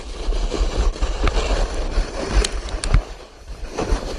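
Sled sliding fast down a snowy slope, snow scraping and hissing under it, with wind rumbling on the microphone. A few sharp knocks from about one and a half seconds in, the loudest around three seconds.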